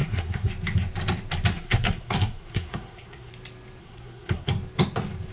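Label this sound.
tools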